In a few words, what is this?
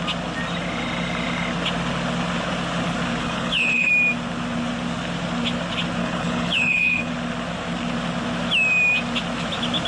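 red-winged blackbird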